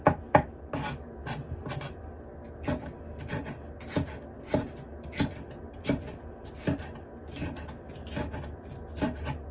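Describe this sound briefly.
Kitchen knife dicing red bell pepper on a wooden cutting board.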